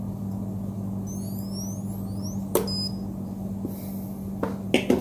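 kWeld spot welder firing through hand-held probes onto nickel strip on a LiFePO4 cell: a sharp snap about two and a half seconds in, followed by a short high beep, then a few more quick sharp snaps near the end, over a steady low hum.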